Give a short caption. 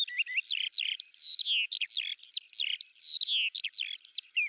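Songbirds chirping and whistling in a dense, fast chorus of overlapping high-pitched calls, many quick rising and falling sweeps.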